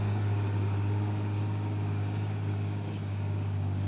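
Diesel farm tractor engine running steadily as a low, even hum, hauling a trailer heavily loaded with sugarcane.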